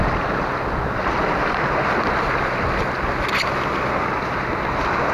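Steady rushing of a shallow stream flowing close by, with a brief sharp crinkle of a plastic bag being handled about three and a half seconds in.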